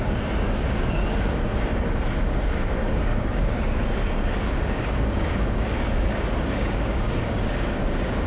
pump, drilling, cars and loud train recorded under railway bridge. Soundfield Mic (ORTF decode from Bformat) Binckhorst Mapping Project